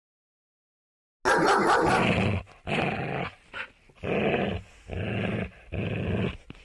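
Dog growling: starting about one and a half seconds in, one loud, harsh outburst about a second long, then a string of about five short growls, each under a second, with brief gaps between them.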